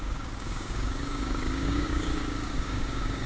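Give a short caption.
Motorcycle engine running while riding, its note rising and falling gently, over a steady low wind rumble.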